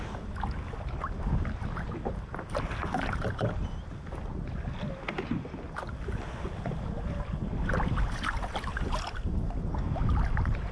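Wind buffeting the microphone and water lapping against a kayak hull, with scattered small clicks and splashes as a fish is handled and released into the water at the side of the kayak.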